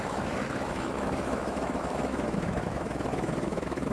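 Helicopter running steadily, a dense rush of rotor and engine noise with a fast, even chop.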